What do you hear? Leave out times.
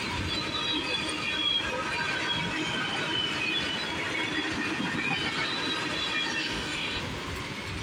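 CSX freight train of tank cars and boxcars rolling past close by: a steady rumble of wheels on rail, with short high-pitched wheel squeals coming and going throughout.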